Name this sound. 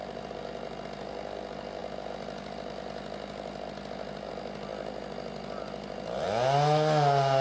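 chainsaw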